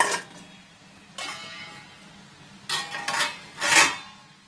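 Stainless steel steamer pot parts, a lid and a perforated steamer tray, clanking and scraping together as they are handled, in several separate metallic clatters with a short ring.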